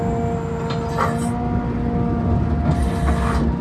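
Cummins diesel engine of a Ford F-750 bucket truck running with its hydraulics working the Altec outriggers down: a steady whine over the engine's rumble, with short hissing surges about a second in and again near three seconds.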